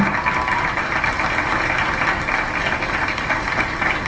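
Studio audience applauding steadily, heard through a TV set's speaker.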